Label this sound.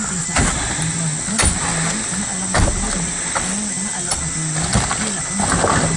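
fruit bunches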